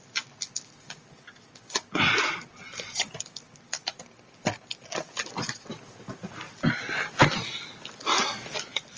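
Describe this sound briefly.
Packaging being worked open by hand without scissors.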